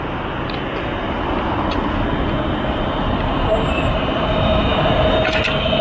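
Translohr rubber-tyred tram approaching on its guided track, its running noise growing steadily louder. About three and a half seconds in, a steady whine comes in and strengthens as the tram nears.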